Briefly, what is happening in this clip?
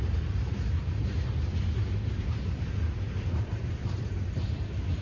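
Mixed freight cars (covered hoppers, a tank car, a boxcar) rolling past close by: a steady low rumble of steel wheels on rail.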